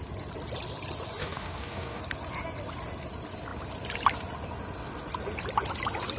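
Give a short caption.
Shallow water sloshing and trickling as a gill net is lifted and handled by someone wading, with a few short sharp knocks and splashes.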